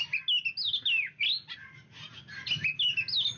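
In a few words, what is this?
songbird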